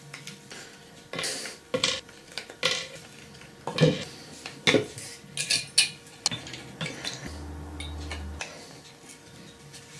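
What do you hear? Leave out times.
Screws, metal brackets and caster wheels clicking and knocking against wood as a small wooden caster base is put together.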